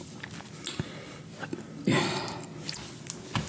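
Crunchy orange snack sticks being bitten and chewed: a few sharp crunches and crackles, the loudest about two seconds in.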